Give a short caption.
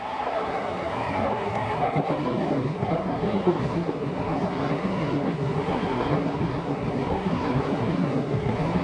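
Shinkansen train running along the platform track.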